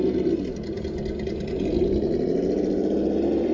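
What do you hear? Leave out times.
Electric motor and geared transmission of a Traxxas TRX-4 Defender RC crawler whining under load as it climbs wooden ramps.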